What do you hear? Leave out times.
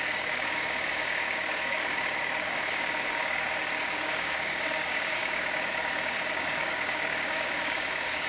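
Sawmill machinery running steadily, with a constant high-pitched tone over a mechanical drone.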